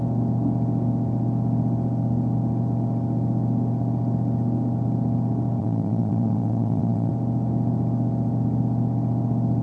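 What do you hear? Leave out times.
2015 NuTone 696N bathroom exhaust fan motor running steadily: a constant electric hum with a strong low drone and a row of fainter, higher tones above it.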